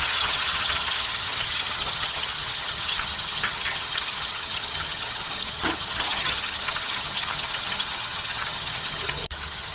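Chopped onions sizzling in hot oil with tempering spices, stirred with a steel spatula, with one sharp click about five seconds in. The sizzle drops suddenly near the end.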